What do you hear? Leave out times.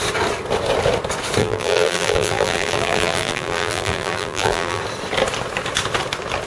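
Clear plastic wrap crinkling and crackling in irregular bursts, with sharp crackles here and there, as it is pulled off a model lying in a polystyrene foam packaging tray.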